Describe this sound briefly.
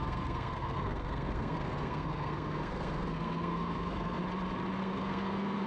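Mini ROK kart's 60cc two-stroke engine at race speed.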